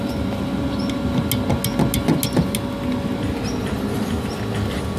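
Rear wiper arm and its plastic cover being handled: a quick run of sharp clicks and taps about one and a half seconds in, then a single click a couple of seconds later.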